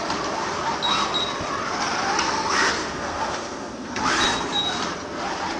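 Slot car's small electric motor whining as it laps the track, rising in pitch several times as it accelerates out of the bends.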